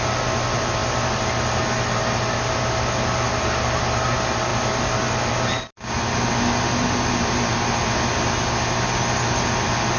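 Steady rushing noise with a low hum, broken by a brief cut about five and a half seconds in.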